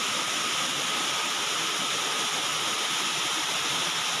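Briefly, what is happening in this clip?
Elephant Falls, a waterfall cascading down rock tiers, making a steady loud rush of water.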